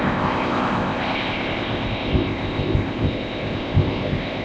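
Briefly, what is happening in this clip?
Large airplane's engines running.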